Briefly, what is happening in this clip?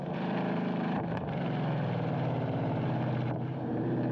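Ford Mustang GT's 5.0 Coyote V8 with long-tube headers, high-flow cats, an H-pipe and a Corsa axle-back, very loud from inside the cabin, its pitch climbing and dropping repeatedly as the car accelerates.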